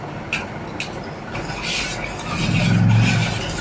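A spoon stirring a thin liquid batter in a steel bowl, scraping and clicking against the metal sides. A louder low rumble swells about three seconds in.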